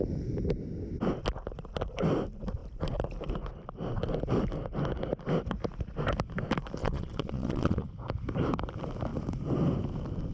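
Water rushing and splashing as a mid-length surfboard rides through a breaking wave. A continuous crackle of spray hits a board-mounted camera, over a low rumble of wind on the microphone.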